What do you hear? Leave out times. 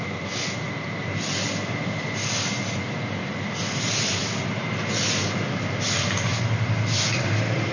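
Broom sweeping a wet floor.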